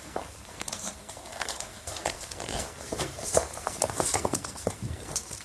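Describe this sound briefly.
Hungarian vizsla puppies eating dry kibble from a stainless-steel bowl.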